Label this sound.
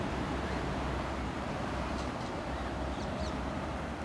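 traffic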